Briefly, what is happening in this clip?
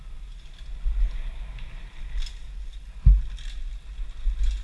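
Downhill mountain bike running fast down a dirt forest trail, heard from a GoPro on the bike or rider.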